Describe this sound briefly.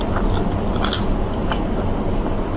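Close-miked chewing of a mouthful of rice and curry.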